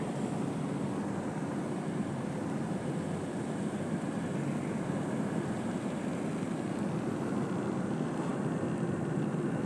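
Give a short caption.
Steady low rumble of a car's engine and tyres heard from inside the cabin while driving on a highway.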